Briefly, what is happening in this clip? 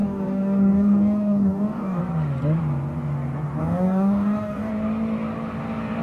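A classic Lada's engine held at high revs while the car drifts, its pitch dipping briefly and climbing back several times as the throttle is lifted and reapplied, with tyres squealing on the concrete.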